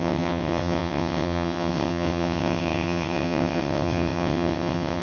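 Hydraulic oil press machine running: its electric motor and hydraulic pump make a steady, loud mechanical drone with a low hum.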